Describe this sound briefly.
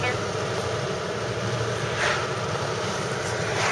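Car driving along, a steady engine and road noise heard from inside the cabin.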